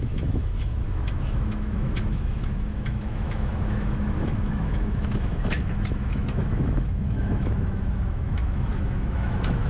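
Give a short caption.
Steady low outdoor rumble of traffic and wind on the microphone.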